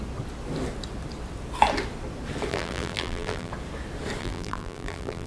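A person chewing and biting crunchy food close to the microphone: scattered crunching clicks, the sharpest crunch about one and a half seconds in.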